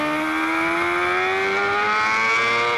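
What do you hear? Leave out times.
Sport motorcycle engine at high revs, heard from on board over steady wind rush.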